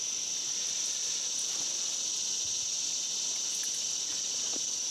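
Steady high-pitched drone of insects calling in summer vegetation, unchanging throughout.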